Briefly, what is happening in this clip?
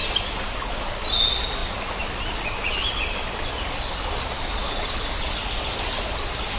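Wild birds chirping and singing in short scattered calls and trills over a steady background hiss.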